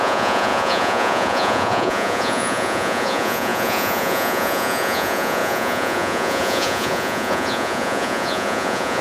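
Steady mechanical rumble with a few faint, brief high metallic squeaks; the level drops a little and evens out about one and a half seconds in.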